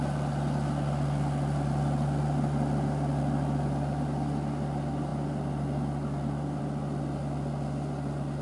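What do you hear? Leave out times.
Mahindra tractor's diesel engine working on cage wheels while puddling a flooded paddy.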